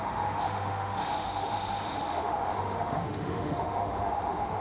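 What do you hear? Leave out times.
Moving passenger train heard from inside the carriage: steady running noise with a constant low hum and wheel-on-rail rumble.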